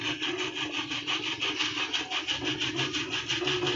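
A block of paneer rubbed up and down a stainless steel box grater, a rapid, regular rasping of about five strokes a second.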